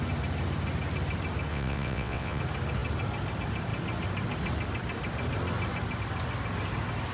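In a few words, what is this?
traffic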